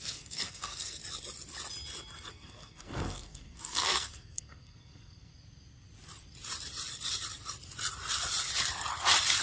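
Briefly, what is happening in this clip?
Irregular crunches, scrapes and tearing sounds of macaques gnawing and tearing at whole mangoes, among rustling in grass and dry leaves.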